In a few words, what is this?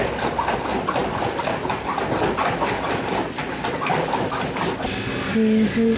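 water splashing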